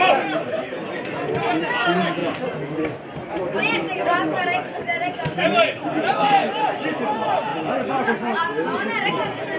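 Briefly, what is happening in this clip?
Several people's voices talking and calling over one another, indistinct chatter, typical of spectators on the sideline of a small football ground.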